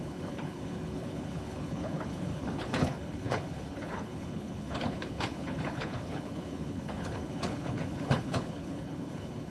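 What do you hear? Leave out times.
JCB 3DX backhoe loader's diesel engine running steadily under load while its backhoe bucket scrapes and drags soil and stones across the road.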